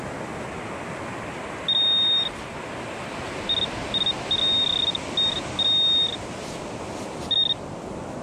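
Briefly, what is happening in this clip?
Handheld metal-detecting pinpointer sounding a high, single-pitch alert tone as it is probed in the sand over a buried coin.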